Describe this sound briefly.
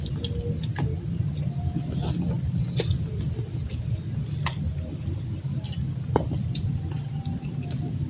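Insects chirring steadily at a high pitch.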